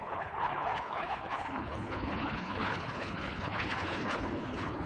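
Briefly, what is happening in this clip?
Loud, steady jet roar of an F/A-18 Hornet's twin turbofan engines as the jet flies a diving display pass.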